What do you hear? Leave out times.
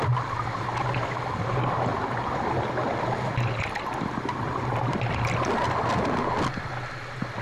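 Whitewater rapids rushing and splashing right against the camera on a canoe pinned on a rock, with a steady low rumble and occasional sharp knocks.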